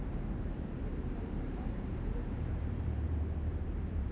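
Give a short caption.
City street noise: a steady low traffic rumble.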